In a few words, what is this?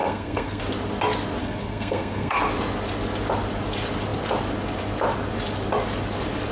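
stirring spoon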